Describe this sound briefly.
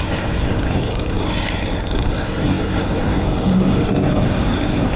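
Home-built electric bike being ridden along a path: a steady rush of tyre and wind noise, with a low, even hum from its motor.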